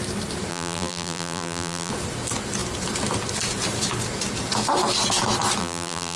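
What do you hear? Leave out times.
A sheet of paper rustling and crinkling as fingers fold a flap and press the crease flat.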